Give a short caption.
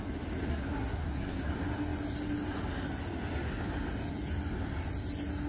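Double-stack intermodal freight train rolling past a grade crossing.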